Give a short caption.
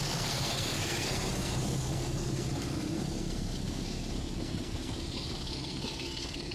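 Diesel locomotive hauling a passenger train past, its engine running steadily.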